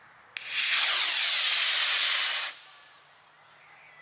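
Model rocket motor igniting with a sharp crack about half a second in, then a loud hiss of burning thrust for about two seconds that fades away as the rocket climbs.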